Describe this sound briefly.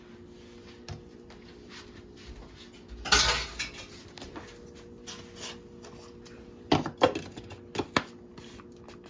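Kitchen handling sounds from dishes and utensils.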